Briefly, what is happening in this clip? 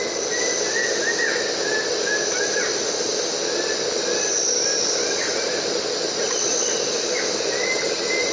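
Steady rainforest insect chorus: a high, even drone with a lower hum beneath it. Scattered short bird chirps and brief trills come and go throughout.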